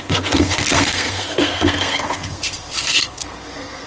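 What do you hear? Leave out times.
Sheets of printed card rubbed and slid across a cutting mat, a long run of rasping scrapes.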